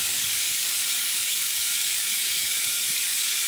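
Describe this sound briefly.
Spindle of a small automatic-tool-change CNC router running at high speed while it machines a hole in a metal bar.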